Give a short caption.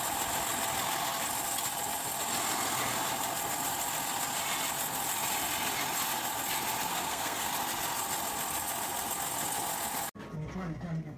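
Band saw running steadily while cutting a curved rocking-chair piece out of a wooden board.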